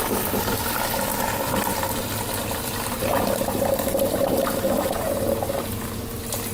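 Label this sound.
liquid pouring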